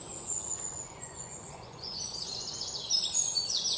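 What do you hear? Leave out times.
Several birds calling in scrub and trees: short high chirps and fast rattling trills, repeated throughout, over a faint steady outdoor background hiss.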